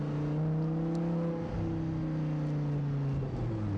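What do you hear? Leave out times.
Tuned Audi R8's engine pulling hard, heard from inside the cabin.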